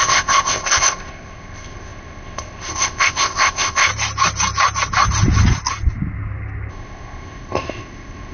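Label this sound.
hacksaw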